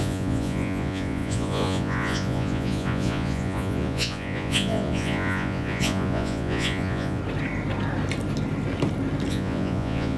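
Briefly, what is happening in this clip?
Close-up eating sounds: fingers squishing and mixing cooked rice and vegetable curry on a steel plate, and wet chewing and lip smacks, with many short sharp clicks. A steady low hum runs underneath.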